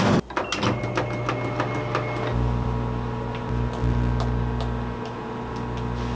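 Microwave oven door shut with a thump, a few short keypad beeps, then the oven running with a steady hum that gets louder about two and a half seconds in, heating food.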